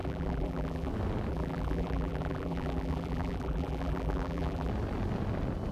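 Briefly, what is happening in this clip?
Multirotor drone's motors and propellers whirring steadily, heard through the camera riding on it: a low hum with higher tones that shift slightly in pitch as the drone flies.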